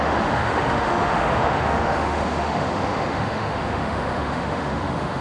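Steady rush of road traffic noise that slowly eases off, with a faint high thin tone near the middle.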